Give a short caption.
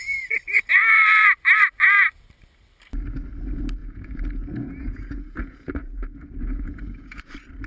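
Mountain bike riding through a shallow river.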